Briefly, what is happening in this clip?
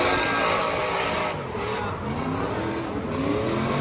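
Vehicle engines revving again and again in short rises and falls, several overlapping, with a couple of higher rising glides.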